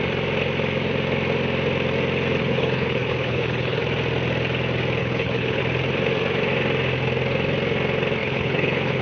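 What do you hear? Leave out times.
Case 1816 skid steer loader's engine running steadily while the machine drives about and works its loader bucket.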